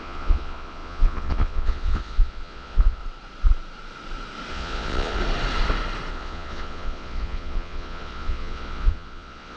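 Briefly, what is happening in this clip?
Whitewater and small breaking waves rushing around an action camera on a paddleboard in the surf zone, with wind buffeting the microphone and frequent dull low thumps as water slaps the board and camera. A few short wordless whoops come through the water noise.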